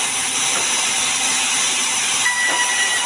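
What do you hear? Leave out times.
Large band saw running, its blade ripping a long mahogany board lengthwise with a loud, steady hiss that keeps up without a break.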